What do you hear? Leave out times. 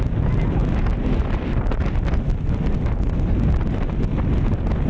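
Wind buffeting the camera microphone: a loud, steady low rumble with scattered faint crackles.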